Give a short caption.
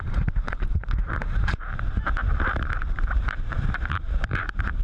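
White-water rapids rushing loudly around an inflatable raft, with water splashing and buffeting a close action-camera microphone.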